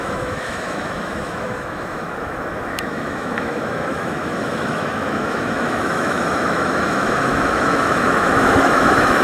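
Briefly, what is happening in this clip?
Lincoln Town Car stretch limousine driving slowly across an asphalt lot, a steady rush of engine and tyre noise.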